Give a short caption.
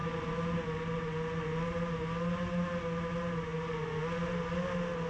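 Racing quadcopter's four Racerstar 2205 2300kv brushless motors spinning DAL 5045 three-blade props, a loud steady whine at an even throttle that wavers only slightly in pitch.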